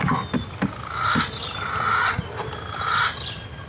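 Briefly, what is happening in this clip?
Wild birds calling in the treetops.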